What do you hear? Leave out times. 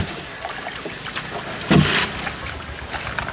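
Shallow pond water splashing and sloshing irregularly as a wet cast net full of fish is gathered and hauled in by hand.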